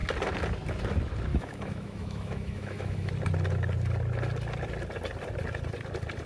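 Large plastic toy truck rolling over gravel and dirt: a low rumble from the wheels with scattered small clicks and crunches of stones.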